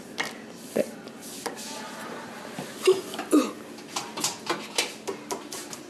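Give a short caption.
Handling noise as plush toys and a handheld camera are carried: scattered rustles, soft knocks and bumps.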